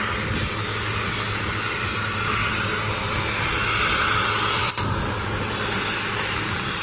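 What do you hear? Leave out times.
Twin turboprop engines (Garrett TPE331) of a Fairchild Metro airliner running as it rolls along the runway.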